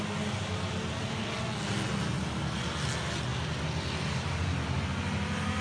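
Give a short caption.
A pack of compact race cars running at racing speed around an oval, several engines going at once in a steady, loud drone.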